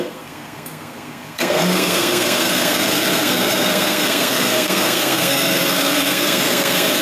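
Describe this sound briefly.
Electric mixer grinder grinding wet batter for chakuli pitha.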